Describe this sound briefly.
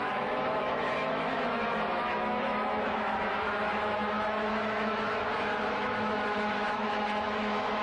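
A motor engine running steadily, its pitch drifting slowly up and down.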